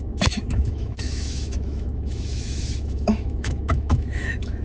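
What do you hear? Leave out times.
Paper straw wrappers being torn open and rustled, with a few sharp clicks of straws and drink cups being handled, over a steady low hum.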